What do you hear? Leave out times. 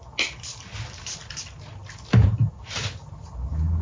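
3D-printed plastic crown parts being handled and set down on a workbench: a few scattered clicks and knocks.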